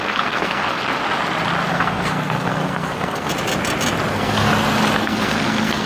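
Street traffic on a wet, slushy road: a steady hiss, with a car's engine hum coming in about one and a half seconds in and fading near the end as the car pulls up.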